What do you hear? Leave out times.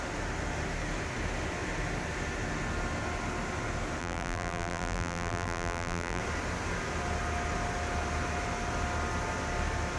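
Auto-striper jacquard circular knitting machine running steadily at speed: an even, unbroken mechanical noise with a low rumble and faint high steady tones.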